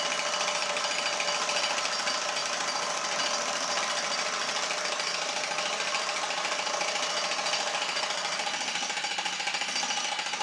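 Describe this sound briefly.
Two corded electric demolition breakers, a 15 kg Hilti TE 1500 and a 30 kg DeWalt, hammering their points into concrete blocks together in a steady, continuous pounding.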